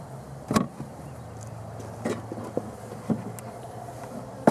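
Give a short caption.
Honey bees humming steadily around an open top-bar hive, with a few sharp wooden knocks and clicks as bars and boards are handled.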